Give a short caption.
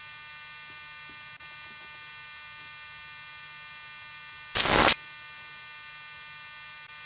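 Steady electrical hum and buzz.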